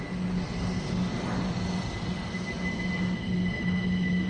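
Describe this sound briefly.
London Overground Class 378 Electrostar electric train moving slowly along the platform, its running rumble carrying a steady high whine from the traction equipment and a low pulsing hum.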